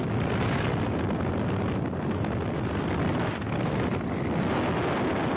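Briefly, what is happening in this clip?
Heavy, steady wind rush buffeting the microphone while riding a motorcycle at road speed, with vehicle noise beneath.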